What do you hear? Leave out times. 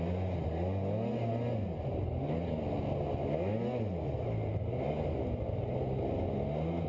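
Snowmobile engine running under load through deep fresh snow, its pitch rising and falling over and over as the throttle is opened and eased.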